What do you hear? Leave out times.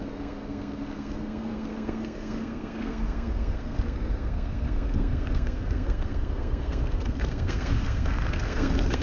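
Wind rushing over a helmet camera's microphone while a mountain bike, a Giant Trance 29, is ridden along. Under it runs a steady drone, with scattered knocks and rattles from the bike.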